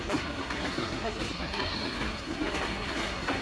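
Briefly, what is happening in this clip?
Freight cars of a long freight train rolling slowly over a grade crossing.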